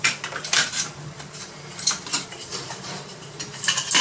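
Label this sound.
electric screwdriver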